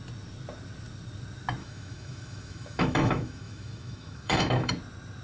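Frying pan being handled on a gas hob's metal grate while pancake batter cooks: a short tick, then two brief scraping clatters about a second and a half apart, over a low steady hiss.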